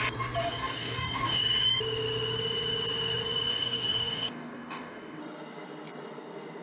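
Bandsaw cutting a sapele board to rough shape: a steady machine whine with a high tone that steps up in pitch about one and a half seconds in. About two-thirds of the way through it drops sharply to a much quieter hum with a couple of faint clicks.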